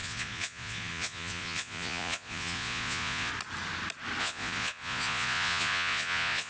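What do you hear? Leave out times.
A meat cleaver chopping through paddlefish flesh and bone onto a wooden cutting board.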